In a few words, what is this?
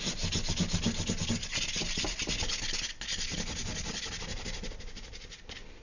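pastel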